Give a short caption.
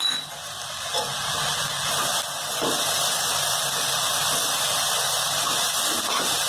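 Chopped greens frying in a metal pan with a steady sizzle, stirred with a metal spoon that scrapes and clinks against the pan.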